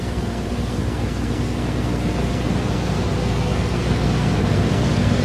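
Steady hiss of an old analogue videotape recording with a low hum beneath it, slowly growing louder.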